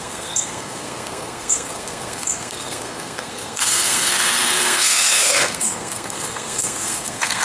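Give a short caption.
Cordless drill driving screws through a plywood panel into a wooden frame.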